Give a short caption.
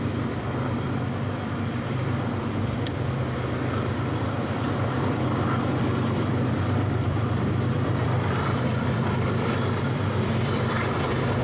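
Diesel-electric locomotives hauling a loaded coal train.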